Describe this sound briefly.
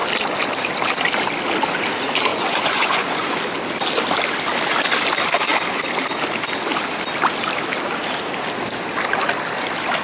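River water running and splashing as a hooked shad is fought at the surface and drawn into the shallows.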